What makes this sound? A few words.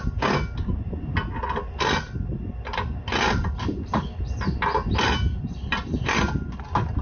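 impact driver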